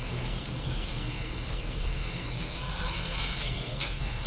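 Batter-coated baby corn deep-frying in hot oil, a steady sizzle, with two light clicks near the end.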